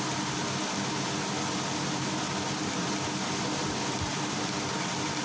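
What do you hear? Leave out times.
Steady background hum and hiss, like a running fan.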